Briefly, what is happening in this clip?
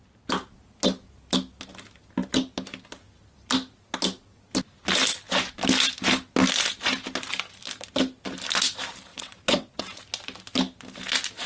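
Slime being squeezed, poked and pressed by fingers, making sharp clicking and popping sounds.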